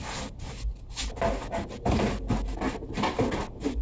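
A cardboard box being handled and set down, with a series of short knocks and scrapes, the loudest about two seconds in and again a little past three seconds.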